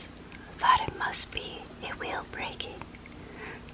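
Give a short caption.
A woman whispering in short phrases close to the microphone, with small wet mouth clicks between them.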